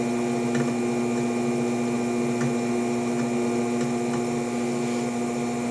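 Electric potter's wheel spinning at a steady speed, giving a constant hum, with a few faint soft ticks now and then.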